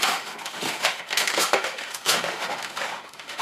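Makeup cases and applicators being handled: an irregular run of sharp clicks, taps and rustles as containers are opened and picked through.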